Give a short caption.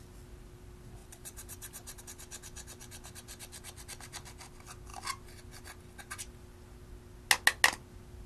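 Small metal spatula scraping pressed eyeshadow out of a plastic palette's pans, breaking the powder into crumbs, with sharp clicks, often in quick pairs or threes, as the tool knocks against the palette.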